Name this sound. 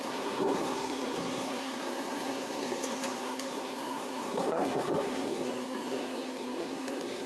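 zip ties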